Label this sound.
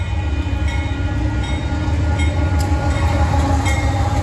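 diesel locomotive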